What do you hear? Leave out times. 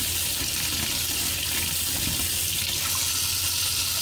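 Kitchen tap running steadily into a stainless steel sink, the stream splashing over a carbon water filter cartridge held under it to rinse out carbon dust after soaking.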